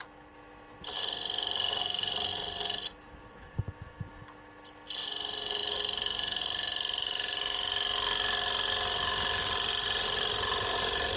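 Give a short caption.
Turning tool cutting a spinning maple blank on a wood lathe, making a steady cutting noise in passes.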